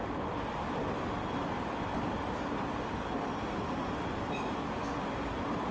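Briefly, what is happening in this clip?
Interior running noise of a JR 209 series 3100 subseries GTO-VVVF electric train (set Hae 71, MT68 traction motors) travelling between stations: a steady, loud rumble of wheels on rail with faint steady whines from the drive.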